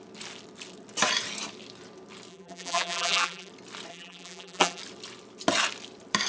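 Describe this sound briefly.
Boiled macaroni being stirred in a stainless steel bowl: about six separate noisy strokes of the utensil through the pasta and against the metal, with quieter stirring between.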